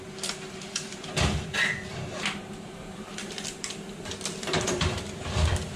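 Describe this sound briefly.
Metal oven trays being slid out along the oven's runners and handled.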